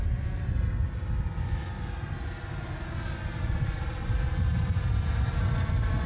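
Twin two-stroke engines of a twin-engine RC model airplane droning in flight, their pitch slowly falling as it passes, over a heavy low rumble of wind on the microphone.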